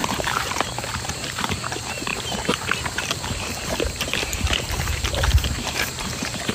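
Mastiff dogs eating raw chicken, a faint irregular run of crunches and clicks as they chew through the bones, with one low thump about five seconds in.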